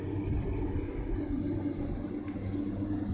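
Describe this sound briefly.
Kick scooter wheels rolling on the concrete of a skate bowl: a steady rumble with a constant low hum.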